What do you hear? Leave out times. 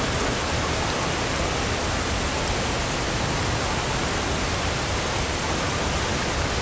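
Great green bush-crickets (Tettigonia viridissima) stridulating.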